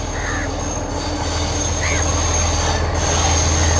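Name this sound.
train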